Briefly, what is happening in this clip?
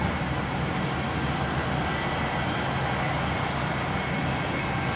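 Turbofan engines of an airliner taxiing at low power: a steady, even engine noise with a faint high whine over it.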